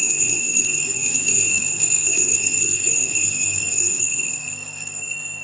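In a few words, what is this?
altar bell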